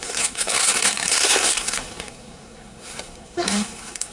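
Crinkling of a plastic snack bag of potato sticks being handled, lasting about two seconds and stopping, with a little more crinkling near the end.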